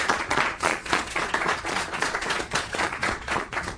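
A small group of people applauding: many quick, overlapping hand claps.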